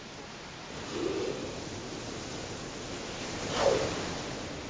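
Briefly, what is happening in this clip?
Steady wash of surf, with two louder rushing swells.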